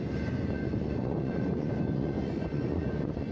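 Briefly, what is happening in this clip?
BNSF intermodal freight train of trailer-loaded spine cars rolling past at a grade crossing, a steady rumble of wheels on rail, while the crossing's warning bell rings on a steady tone.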